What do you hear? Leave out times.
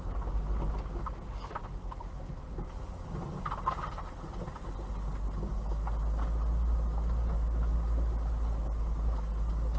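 Vauxhall Astra Mk3 driving along a rough dirt track, heard from inside the cabin.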